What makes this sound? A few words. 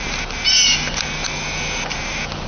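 camera handling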